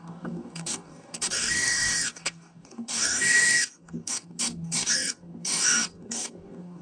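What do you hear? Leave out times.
A small electric drill boring a hole into the broken end of a wooden teapot handle. The hole will take an epoxy pin to rejoin the break.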